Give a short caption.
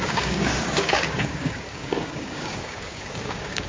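BMX bike rolling on asphalt with a low tyre rumble and scattered, irregular clicks and knocks from the bike.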